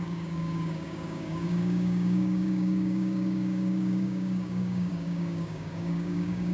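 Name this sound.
car engine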